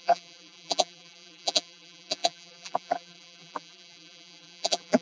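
Computer mouse button clicks: a series of sharp clicks at irregular intervals, many in quick pairs, over a faint steady hum.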